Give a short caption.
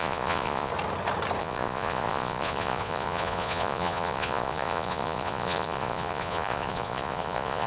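Fire crackling: a steady rushing hiss broken by frequent irregular snaps and pops, a few of them louder and sharper.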